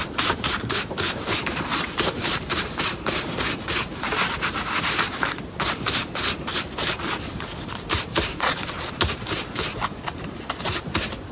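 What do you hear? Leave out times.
Small brush scrubbing brown wax top coat onto a cloth flower's fabric petals: a long run of short, quick, soft brushing strokes.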